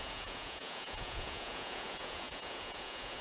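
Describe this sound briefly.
Electric pressure washer running with its zero-degree jet hissing onto concrete: the motor and pump start suddenly and spin up to a steady high whine.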